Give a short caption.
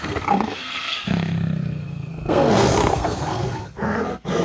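African lion roaring in repeated bouts.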